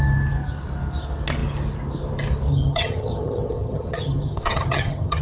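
Light clicks and taps of plates and dishes being handled on a floor mat, coming in a quick cluster about four and a half seconds in, over a faint steady low hum.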